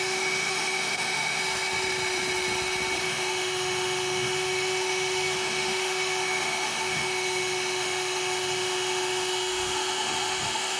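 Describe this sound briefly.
CNC router spindle running with a steady high whine while a straight-flute end mill cuts pockets in beech wood.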